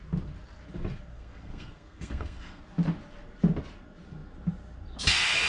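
Footsteps at an even walking pace, then a loud steady hiss that starts suddenly about five seconds in.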